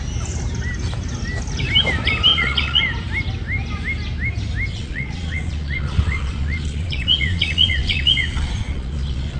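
A bird singing a run of short repeated chirps, about two a second, with two quicker bursts of higher notes about one and a half and seven and a half seconds in, over a steady low background rumble.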